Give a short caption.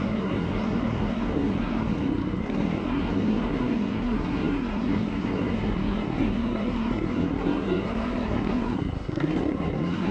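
Dirt bike engine running under the rider, revving up and easing off with the throttle, its pitch dipping briefly several times between gear changes on a climbing dirt track.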